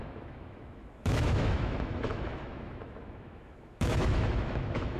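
Daytime aerial fireworks: two loud booms a little under three seconds apart, each a sudden bang followed by a long rolling echo that slowly dies away.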